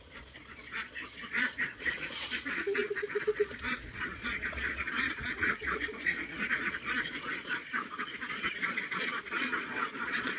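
A large flock of Philippine native ducks (itik) quacking in a dense, continuous chorus as they crowd in to be fed, getting louder about one and a half seconds in.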